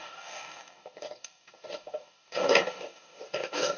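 Hand screwdriver turning a small #4 wood-and-metal screw through a metal cabinet bracket. It starts with a grinding rasp for about a second, then scattered clicks, then louder metal scraping and clinking in the last second and a half.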